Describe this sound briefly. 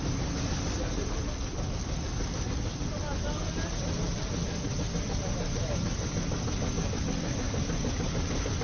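Tractor engine running steadily while grain pours from a tipped trailer into an intake hopper, giving a continuous even rush of machine noise.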